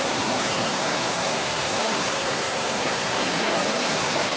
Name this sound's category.
Soundscapes > Nature